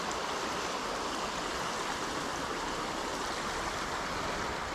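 Steady rush of creek water spilling over a jam of logs and sticks.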